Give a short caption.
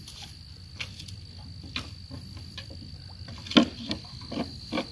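Light water sloshing with scattered small knocks and clicks, as of people moving about in a small boat, over a faint steady high-pitched whine.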